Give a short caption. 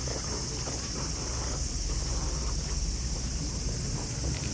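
Insects droning: a steady, high-pitched buzz that holds unbroken throughout, with a low rumble underneath.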